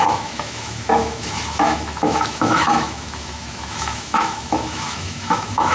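Slotted spatula stirring and scraping boiled eggs through thick masala in a nonstick frying pan, in irregular strokes about once a second, over a light sizzle of frying oil. The loudest scrape comes near the end.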